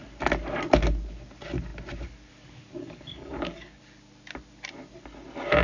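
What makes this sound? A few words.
handling noise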